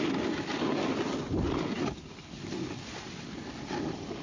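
Snowboard base and edges scraping over crusty, bumpy snow, with a heavy thump about one and a half seconds in; the scraping then eases off and goes quieter.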